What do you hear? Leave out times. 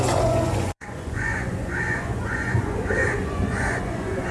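A bird calling faintly in the background.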